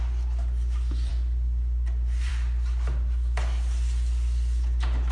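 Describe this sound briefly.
Weather stripping being slid and pressed by hand into a window jamb track, with faint rubbing and a few light clicks, over a steady low hum.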